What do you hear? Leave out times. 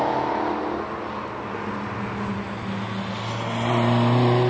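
Several track cars passing one after another at speed, their engines revving hard.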